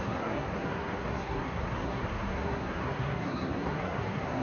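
Steady outdoor background noise with short, high bird chirps about once a second.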